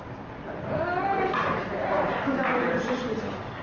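Low, quiet voices talking in a large room, with a couple of light knocks or clicks.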